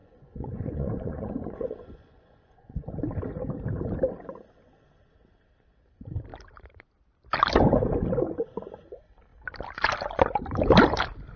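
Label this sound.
scuba bubbles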